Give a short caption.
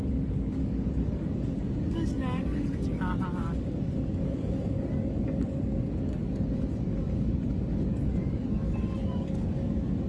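Airliner cabin noise during landing: a steady engine and airflow rumble heard from inside the cabin.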